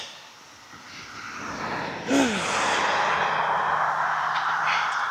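Road traffic passing on the road alongside. Tyre noise builds for a couple of seconds, a vehicle goes by about two seconds in with a falling pitch, and steady tyre and engine noise holds after it.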